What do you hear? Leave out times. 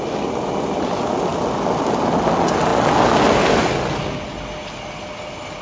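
A 3ES5K Ermak electric locomotive hauling a freight train approaches with a steady hum.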